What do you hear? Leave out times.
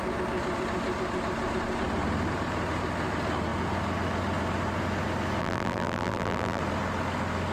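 SM30 diesel shunting locomotive's engine running.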